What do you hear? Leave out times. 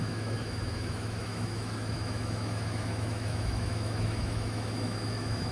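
Haas CNC mill running a 3D-milling program on billet aluminium: a steady high spindle whine and machine hum over an even hiss of coolant.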